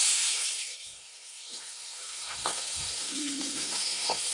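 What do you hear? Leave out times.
Whole fish laid into hot cooking oil in a wok.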